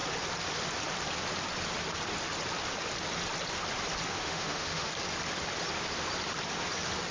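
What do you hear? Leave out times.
Rocky mountain waterfall: water falling and splashing over rocks in a steady, even rush with no change in level.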